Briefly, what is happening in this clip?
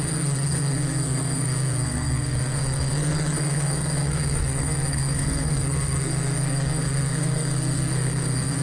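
Small quadcopter's electric motors and propellers buzzing steadily in flight, the pitch shifting a little as the throttle changes, with a thin steady high-pitched whine above it.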